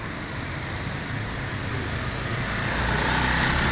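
Small motorcycles approaching along the street, their engines growing steadily louder and passing close near the end.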